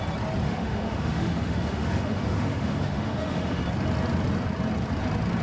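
Several vintage tractor engines running as the tractors drive slowly past, the nearest a small grey tractor passing close by. The engine sound is steady throughout.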